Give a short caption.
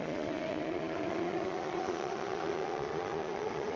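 81-717/714 ('Nomernoy') metro train pulling out of the station, its traction motors and gearing whining in two tones that rise steadily as it picks up speed, over a rumble of wheels on rail.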